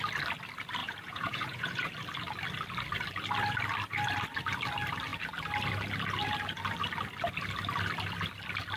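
Shallow stream water trickling and babbling over stones, a steady fine splashing.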